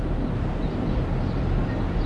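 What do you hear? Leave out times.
A steady rushing background noise.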